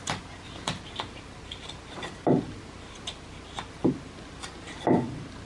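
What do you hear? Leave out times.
Carving knife paring air-dried basswood.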